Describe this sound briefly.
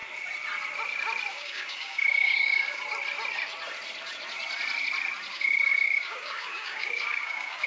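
A chorus of frogs calling.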